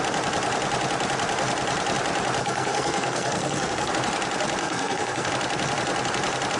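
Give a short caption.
Richpeace roll-to-roll embroidery machine stitching at speed: a fast, steady rattle of the needles too quick to count, with a constant hum beneath.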